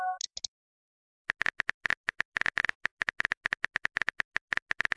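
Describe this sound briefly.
A short phone chime of a few held notes as a new text message pops up.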